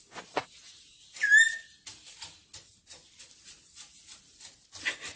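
Black-headed caique gives one loud whistle that drops in pitch and levels off, about one and a half seconds in, followed by a string of light taps as it hops about on a wooden dresser top, and a short scratchy call near the end.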